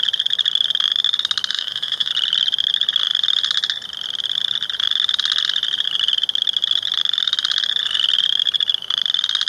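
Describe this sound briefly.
Chorus frogs calling loudly.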